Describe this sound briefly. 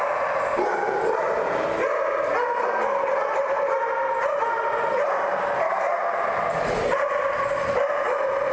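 A group of excited dogs yipping and whining almost without a break, with the occasional bark, in a tiled playroom.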